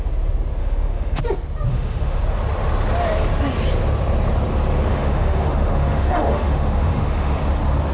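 Semi truck's diesel engine idling with a steady low rumble, and a sharp click about one and a half seconds in as the cab door is opened.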